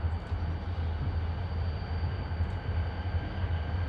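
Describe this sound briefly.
Diesel freight train locomotives running, a deep steady rumble that slowly grows louder, with a thin steady whine above it.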